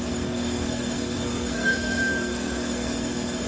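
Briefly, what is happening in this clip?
Steady electrical mains hum from the television set.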